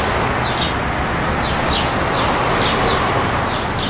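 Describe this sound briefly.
Steady rushing motor noise that swells and fades.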